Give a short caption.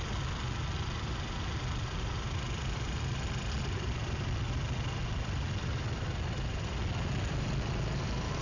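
Steady low rumble of a motorbike ride through city traffic, with its engine and road noise running under wind on the microphone.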